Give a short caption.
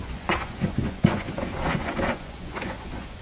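Cats pawing and clawing at a cardboard box from above and from inside: irregular light scratches, scrapes and taps on the cardboard, in several short flurries.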